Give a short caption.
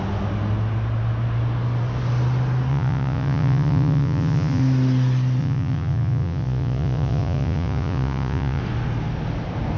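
Road traffic on a multi-lane street: a steady hum of car engines and tyre noise.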